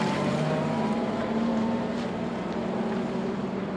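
Nissan Patrol G60's engine running as the vehicle moves away, fading steadily with a slight drop in pitch in the first second.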